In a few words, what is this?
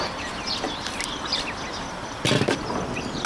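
pouring water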